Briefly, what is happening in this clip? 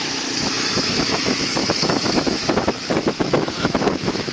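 A car driving on a wet road: a steady hiss of tyres through water, with a dense, irregular crackle of clicks throughout.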